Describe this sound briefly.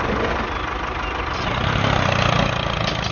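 Engine running steadily, as of a small tractor.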